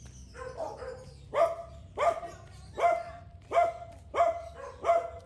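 A dog barking over and over at an even pace, about seven barks, roughly one every 0.7 seconds, starting about a second in.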